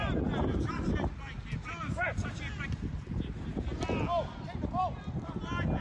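Distant shouts from players and spectators across an outdoor football pitch, a few short calls over a steady low rumble of wind on the microphone.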